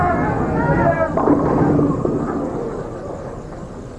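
A bowling ball rolls down a wooden lane with a low rumble and crashes into the pins about one and a half seconds in; the clatter fades over the next two seconds, and the shot leaves the 4 pin standing. Over the roll, a voice calls out at the ball.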